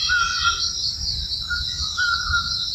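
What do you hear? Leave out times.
A steady, high-pitched insect chorus.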